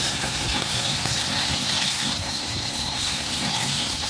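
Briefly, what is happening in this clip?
Whole garlic cloves sizzling steadily in oil in a steel wok over a wood fire.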